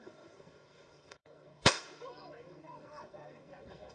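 A single sharp crack about two seconds in, with a short ringing tail, used as the start signal for the race; a false start is called right after it.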